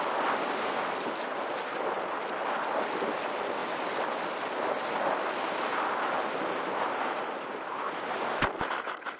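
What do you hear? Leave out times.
Airflow and motor noise picked up by the onboard camera of a Mini Talon RC plane in flight: a loud, rough, crackling rush of wind with a faint steady whine from the brushless electric motor.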